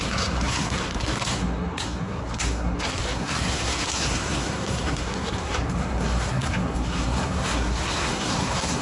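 Scissors snipping through a plastic courier mailer bag, with the thin plastic packaging crinkling and rustling as it is handled, in a dense run of small crackles and ticks.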